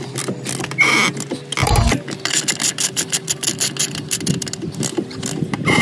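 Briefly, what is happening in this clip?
Click-type torque wrench worked on a car wheel bolt: faint, rapid, even ratchet ticking.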